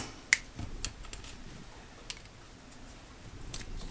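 Light clicks and taps of small rod-building parts being handled: a reel seat and winding check fitted onto a rod blank. A few sharp clicks in the first second, then softer scattered ticks.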